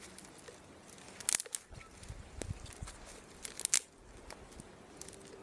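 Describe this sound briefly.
Thin dry spruce twigs snapping as they are broken by hand: scattered sharp snaps, some single and some in quick clusters, with brief crackling as the pieces are handled.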